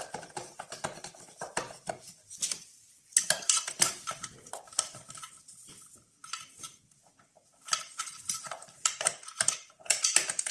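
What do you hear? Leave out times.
Runs of quick, light clicking and rattling, broken by short pauses, as gloved hands work on hardware and plastic parts around the EGR valve in an engine bay.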